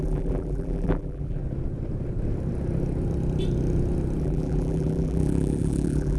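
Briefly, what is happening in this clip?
Motorcycle engine running while riding, its pitch climbing again and again as it accelerates, over steady wind and road noise, with a few short knocks.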